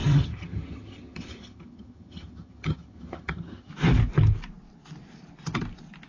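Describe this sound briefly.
Small clicks, taps and scrapes of hand work on a Stihl FS 55 R trimmer's carburetor: the carburetor and metal hand tools being handled as the carburetor is worked along its mounting studs.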